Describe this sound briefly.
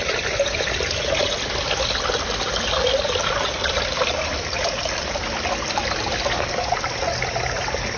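Water trickling and splashing down a small rock-cascade garden waterfall, steady and slowly growing quieter.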